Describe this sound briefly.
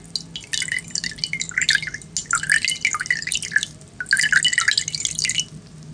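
Close-miked water dripping and splashing in irregular bursts, with wet squishing and rubbing as a soaked object is squeezed and wiped against a china saucer and a ceramic bowl.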